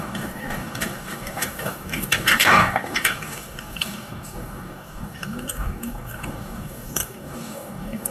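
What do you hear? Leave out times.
Small metal clicks and clinks from tools and parts being handled while a car radiator fan motor is fitted into its shroud.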